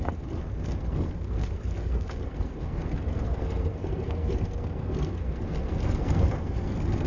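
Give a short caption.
A four-wheel-drive Jeep driving slowly over a rough gravel trail, heard from inside the cab: a steady engine and tyre rumble with frequent rattles and knocks from the bumpy track.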